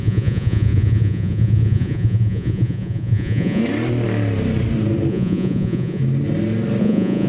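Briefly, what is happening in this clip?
A 2004 Jeep Grand Cherokee's 4.7-litre V8 heard at the tailpipe through a Flowmaster 50 Series HD muffler.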